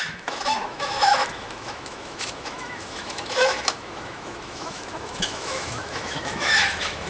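Chickens clucking: several short calls spaced a few seconds apart.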